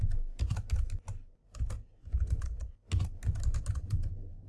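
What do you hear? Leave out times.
Typing on a computer keyboard: quick runs of key clicks broken by brief pauses.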